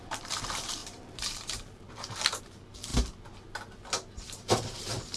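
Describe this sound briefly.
Hands unwrapping a sealed trading-card hobby box and tearing open its foil card pack: irregular crinkles, rustles and sharp clicks of plastic wrap, foil and card stock being handled.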